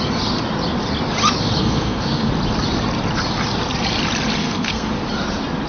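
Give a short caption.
Water sloshing and splashing around a carp weigh sling as it is lowered into shallow river water, with a few light knocks, over birds chirping steadily.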